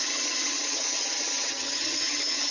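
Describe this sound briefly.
Electric angle grinder running under load against the rusty metal frame of an old trolley, stripping rust. The motor's pitch wavers as the tool is pressed onto the metal.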